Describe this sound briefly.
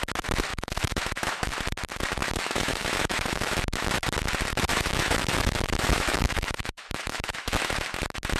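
A strip of about seven thousand Black Cat firecrackers going off in a continuous, rapid crackle of pops.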